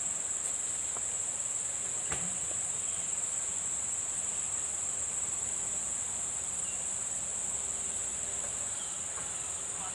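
A steady, high-pitched chorus of insects shrilling without a break. A single sharp click sounds about two seconds in.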